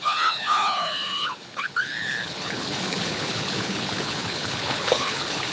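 A high-pitched shout from a child lasting about a second, then a couple of short calls. After that comes a steady wash of splashing pool water with faint voices.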